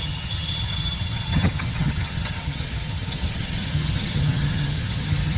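Street traffic at a junction: motorbikes, scooters and cars running and idling as an even hum of noise, with two short low thumps around two seconds in.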